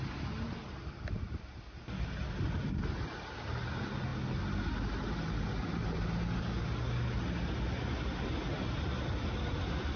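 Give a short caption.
Land Rover Discovery 3 driving, its engine running under steady road and tyre noise.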